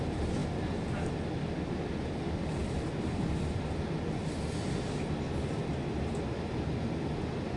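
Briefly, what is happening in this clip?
Steady rumble of a moving bus heard from inside the cabin: engine and road noise.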